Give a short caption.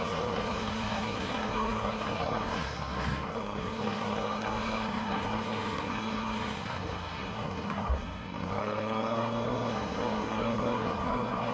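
Can-Am Outlander X MR 850 ATV's V-twin engine running through a Yoshimura slip-on exhaust while riding, its pitch rising and falling with the throttle.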